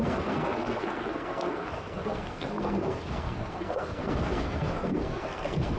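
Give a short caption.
River current rushing past the wading angler's legs, with wind buffeting the microphone and a few sharper splashes from a hooked sockeye salmon thrashing at the surface.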